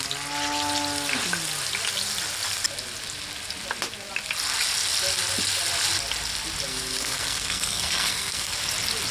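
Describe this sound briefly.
Tofu fritters sizzling as they deep-fry in hot oil in a wok, with a metal spoon clicking against the pan now and then.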